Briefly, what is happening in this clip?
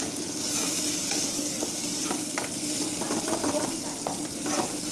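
Chopped tomatoes and onions sizzling in oil in a nonstick frying pan while a wooden spoon stirs them. Frequent light scrapes and taps of the spoon against the pan sound over the steady sizzle.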